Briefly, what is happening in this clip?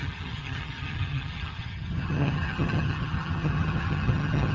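Kubota M6040SU tractor's four-cylinder diesel engine running steadily under load while pulling a disc plow through the soil.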